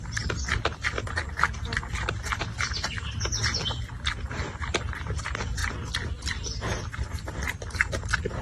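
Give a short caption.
A young wild pig chewing grain off the ground: quiet, quick, irregular crunches throughout.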